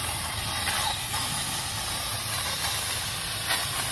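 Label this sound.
pole saw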